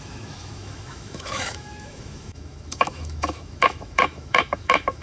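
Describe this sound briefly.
Kitchen knife chopping vegetables on a wooden cutting board.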